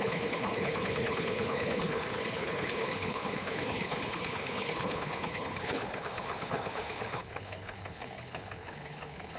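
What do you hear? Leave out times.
Small steam engine running fast on steam from the restored boiler, a rapid, even mechanical rhythm.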